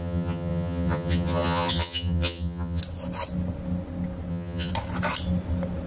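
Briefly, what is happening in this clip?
Whole-wheat dough being cut into portions and the pieces handled on a floured countertop: irregular scraping and rubbing against the work surface.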